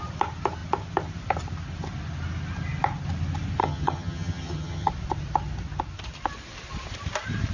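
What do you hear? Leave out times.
Knife chopping garlic on a wooden chopping block.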